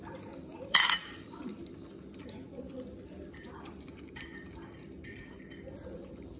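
Cutlery clinking against a plate: one short, loud clink about half a second in, then a few faint clicks, over a low steady hum.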